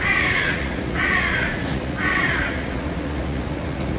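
A bird calling three times, each call about half a second long and about a second apart.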